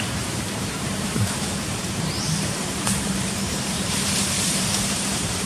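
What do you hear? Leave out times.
Outdoor ambience among trees: a steady hiss with a faint low hum.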